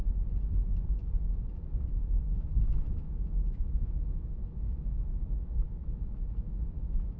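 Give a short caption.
Cabin noise of a jet airliner rolling on the ground after landing: a steady low rumble from the engines and the wheels on the pavement, with a few light knocks.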